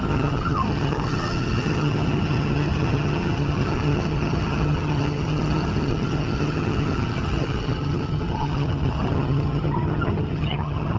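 Motor scooter running along a road, its engine hum mixed with wind rushing over the phone's microphone. A few knocks from the phone being handled near the end.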